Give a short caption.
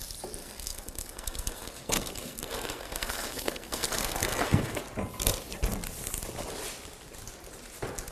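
Plastic packaging and wrapping crinkling and rustling as a large wrapped display panel is lifted out of its box and handled, with scattered knocks and shuffling.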